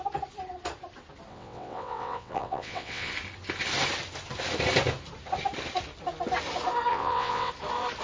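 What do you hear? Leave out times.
Domestic chickens, a flock of hens, clucking and calling in short wavering phrases on and off.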